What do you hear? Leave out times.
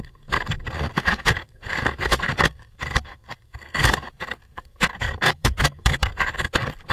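Loud, irregular knocking, scraping and rustling as people climb out of a parked microlight trike with its engine stopped.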